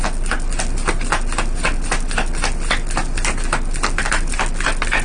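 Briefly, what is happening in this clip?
A deck of tarot cards being shuffled by hand.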